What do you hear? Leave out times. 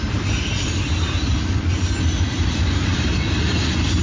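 Double-stack intermodal container train rolling past: a steady low rumble of the well cars on the rails, with high-pitched wheel squeal that comes and goes several times.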